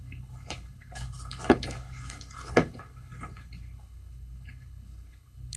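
Metal spoon clinking and scraping against a glass bowl while digging through shaved ice and syrupy halo-halo, with two sharper knocks in the middle, along with wet chewing. A steady low hum runs underneath.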